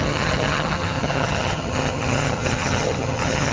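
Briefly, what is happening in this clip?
Tow truck's engine running steadily.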